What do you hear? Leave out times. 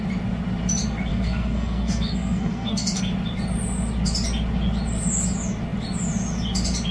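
Air conditioner running with a steady low hum.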